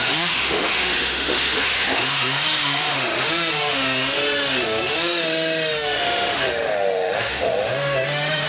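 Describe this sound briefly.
Two-stroke chainsaw running loudly, its engine speed constantly rising and falling as it cuts through wood.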